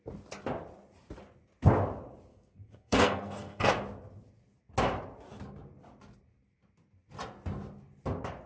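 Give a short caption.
Black steel stovepipe and its crimped adjustable elbow being worked together and against a sheet-metal wall shield: repeated metallic clanks and knocks with a short ring, in irregular clusters.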